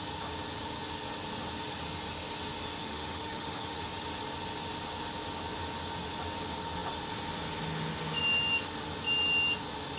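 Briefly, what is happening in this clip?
Steady running noise inside the cab of a VL80 electric locomotive hauling a freight train: a hum with several steady tones.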